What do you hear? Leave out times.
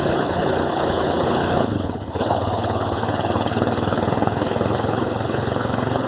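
Four-wheeler (ATV) engine running steadily as the quad rides through snow.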